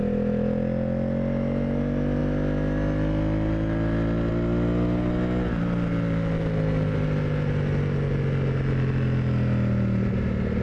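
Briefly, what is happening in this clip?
Ducati Streetfighter V4's V4 engine pulling up through the revs under acceleration.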